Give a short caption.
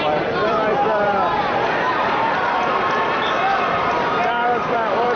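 Arena crowd chatter: many spectators' voices overlapping in a large hall, at a steady level. A few brief high-pitched tones cut through it.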